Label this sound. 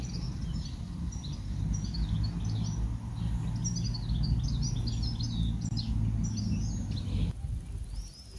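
birds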